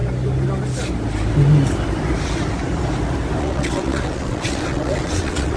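A steady low rumble of vehicle noise, with a steady hum for about the first second and a half and a few faint clicks.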